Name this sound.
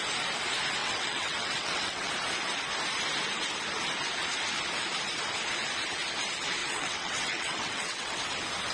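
hailstorm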